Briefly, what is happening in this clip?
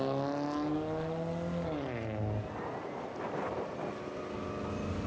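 Pierce Velocity aerial ladder truck's diesel engine accelerating away.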